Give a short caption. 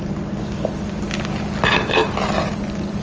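Wooden spoon folding whipped topping into softened cream cheese in a glass bowl: faint soft stirring.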